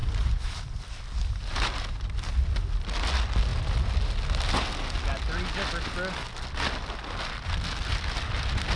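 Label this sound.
wind and campfire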